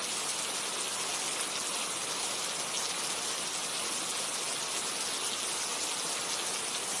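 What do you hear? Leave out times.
Steady rain falling, an even hiss of many drops without thunder.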